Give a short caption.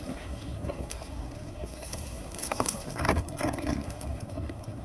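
Molten aluminum poured into lost-foam sand molds, the foam patterns burning off with flames at the sprue cups: irregular crackling and small clicks over a low rumble.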